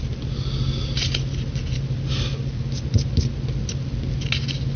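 A few short, scattered scratching and rustling strokes as cardboard scratch-off lottery tickets are scratched and handled on a tabletop, over a steady low hum.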